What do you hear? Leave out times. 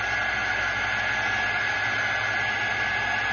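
Handheld craft heat tool running steadily, its fan blowing hot air in an even rush with a thin steady high whine, as it dries wet ink on watercolor paper.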